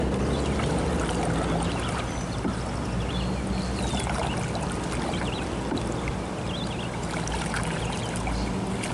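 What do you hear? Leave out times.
Otter tail canoe paddle dipping and pulling through calm water: soft splashes and trickling drips from the blade.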